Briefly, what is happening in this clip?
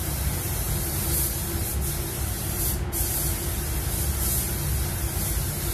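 Gravity-feed paint spray gun hissing as pearl white basecoat is sprayed, the hiss cutting out briefly many times as the trigger is let go between passes. A steady low hum runs underneath.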